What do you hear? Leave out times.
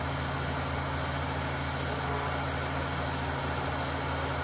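Mobile crane's diesel engine idling steadily.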